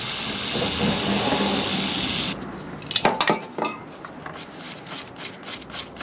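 Brake dust being cleaned off motorcycle brake caliper pistons: a steady hiss for about three seconds that stops abruptly, then a few sharp clicks of tools.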